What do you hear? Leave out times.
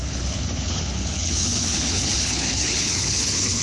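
Double-stack intermodal container well cars of a freight train rolling past on the rails: a loud, steady low rumble of wheels on track.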